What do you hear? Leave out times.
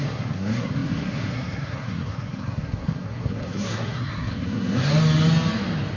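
Off-road dirt bike engine revved in repeated short blips, its pitch rising and falling again and again.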